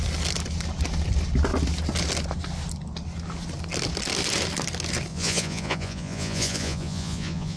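Crinkling and rustling of a plastic tarp and rooftop-tent cover being handled, with a louder crunch about halfway through as a person jumps down from the vehicle onto gravel.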